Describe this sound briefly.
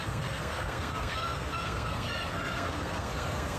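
A large flock of black-tailed gulls calling, many short overlapping calls at once.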